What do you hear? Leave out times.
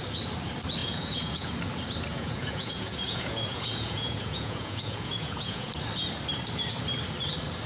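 Outdoor forest ambience: short high chirps repeating throughout, a faint steady high-pitched drone, and a few sharp clicks.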